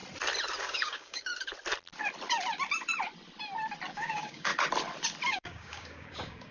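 Fabric rustling as bedding and clothes are stuffed into a zippered cloth bag. High, squeaky chatter runs through the middle, and there are two sharp knocks a little after the halfway point.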